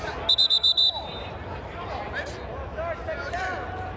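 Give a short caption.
Players' voices and shouts on a flag football field inside an inflated sports dome.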